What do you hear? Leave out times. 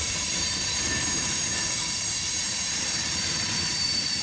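Freight train of tank cars and covered hoppers rolling past on a curve, the wheels squealing in several high, steady tones over the rumble of the cars.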